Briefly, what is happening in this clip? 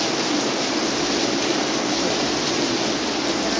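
Heavy rain falling steadily, a dense even hiss of pouring rain.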